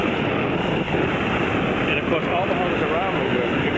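Steady rushing wind and water noise aboard a moving boat, with people's voices talking in the background from about two seconds in.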